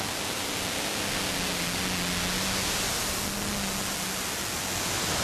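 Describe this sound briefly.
Modified pulling tractor's Allison aircraft engines running at full throttle, a loud steady roar, as it drags the brake sled the full length of the track.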